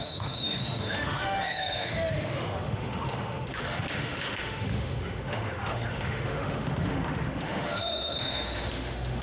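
Indoor volleyball rally in a large, echoing sports hall: players shouting and calling, short high sneaker squeaks on the hardwood court, and sharp slaps of ball hits or hand claps around three and a half to four and a half seconds in.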